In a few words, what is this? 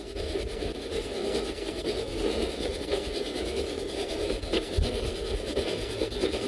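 ambient noise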